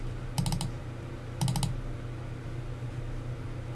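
Computer keyboard typing picked up by the host's microphone: two short runs of about four quick keystrokes each, about a second apart, over a steady low hum.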